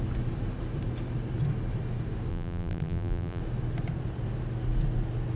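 A few sharp computer mouse clicks, the clearest about two and a half and three and a half seconds in, over a low steady hum of room tone.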